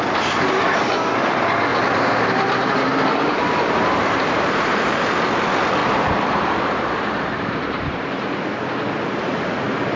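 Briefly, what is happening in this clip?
Road traffic of articulated lorries and cars passing close by, their diesel engines and tyre noise rising and falling as each goes past.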